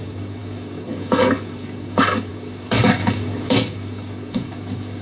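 Kitchen knife knocking against a wooden cutting board as a raw chicken breast is sliced into fillets: about four short taps, the two loudest a little after the middle.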